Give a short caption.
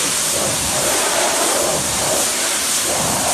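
Pressure washer lance spraying a steady high-pressure jet of water onto a car's door panels, rinsing off snow foam pre-wash. The hiss of the spray shifts in tone as the jet sweeps across the panels and sills.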